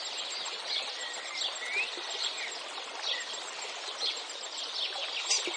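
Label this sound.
bird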